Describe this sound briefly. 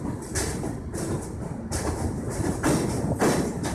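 R160B subway train pulling out and rolling past, with a steady rumble and its wheels clacking over rail joints and switches in a quickening run of clicks, and now and then a thin squeal.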